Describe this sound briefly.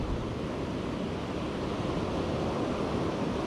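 Ocean surf breaking and washing up a sandy beach, a continuous rush that swells and eases as the waves come in.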